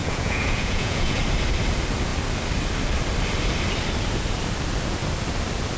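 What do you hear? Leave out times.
Steady hiss of an open microphone's noise floor, with a few faint, brief noises scattered through it.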